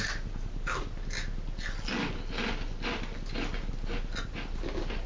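Two people biting into and chewing crisp onion-flavoured corn-starch ring snacks, with a string of irregular crunches.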